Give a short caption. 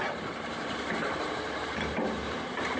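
1983 Priestman Bogmaster hydraulic excavator's diesel engine running steadily while the machine digs in wet peat, with sharp knocks and clanks from the bucket and boom.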